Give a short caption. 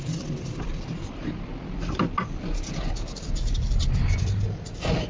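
A paintbrush scrubbing dark wood stain onto wooden hanger racks, with scratchy brush strokes and a few light knocks of wood.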